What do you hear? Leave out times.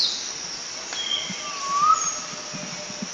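Several birds calling in woodland: repeated quick descending whistles and chirps over a steady high hiss.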